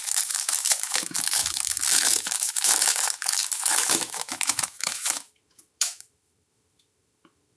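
Shiny foil wrapper of a Panini Contenders Draft Picks football card pack being torn open and crinkled by hand for about five and a half seconds, with one short rustle a little later.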